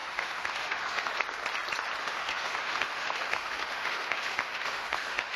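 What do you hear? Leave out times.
Concert-hall audience applauding steadily, with sharp individual claps close to the microphone standing out.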